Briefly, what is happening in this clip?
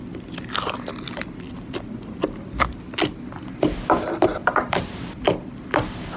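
Pink glitter slime being kneaded and poked by hand, giving a run of sharp, irregular wet clicks and pops as air pockets in the slime burst.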